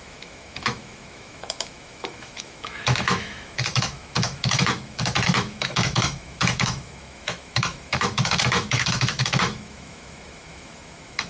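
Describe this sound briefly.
Typing on a computer keyboard: runs of rapid key clicks broken by short pauses.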